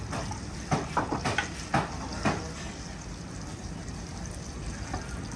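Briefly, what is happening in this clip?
Scattered sharp knocks and clicks of wooden sticks being laid into a large metal cauldron of marinated meat, over a steady low background hum.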